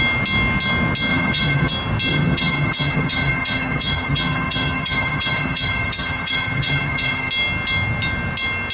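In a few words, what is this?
crossing bell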